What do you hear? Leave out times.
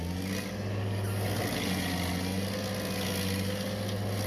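Vermeer 502 stump grinder's engine running at high throttle while its cutter wheel grinds into a tree stump, over a rough noise of wood being chewed.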